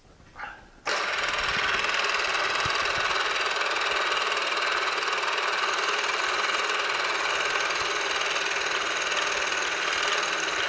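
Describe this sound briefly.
Milling machine running a 3/16-inch end mill down into the centre of the V to cut a shallow grinding relief.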